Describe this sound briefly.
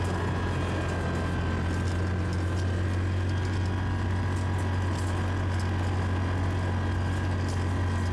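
A vehicle engine running steadily with a low hum.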